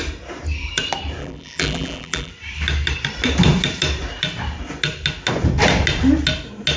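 Mixing utensil clicking and knocking against a bowl as the chutney is stirred: quick irregular clicks, busiest about two and a half to three and a half seconds in and again around five and a half to six and a half seconds in.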